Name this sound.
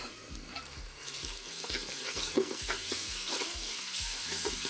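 frying food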